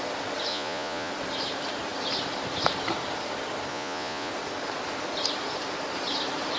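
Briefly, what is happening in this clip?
Swallows calling.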